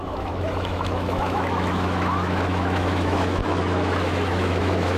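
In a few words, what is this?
electric water scooter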